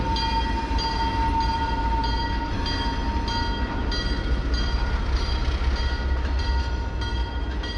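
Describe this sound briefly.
ALCO S6 switcher diesel locomotive's engine rumbling as it pulls a freight train, with its air horn sounding four blasts, long, long, short, long: the standard signal for a grade crossing.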